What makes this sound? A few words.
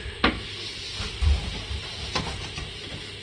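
track cleaning block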